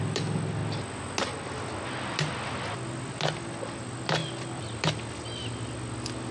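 A series of sharp clicks, about one a second, with a faint low hum underneath.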